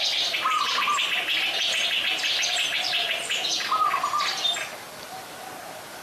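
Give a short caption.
Streak-eared bulbul calling.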